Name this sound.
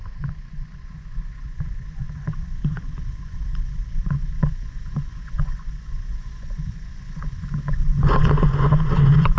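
seaplane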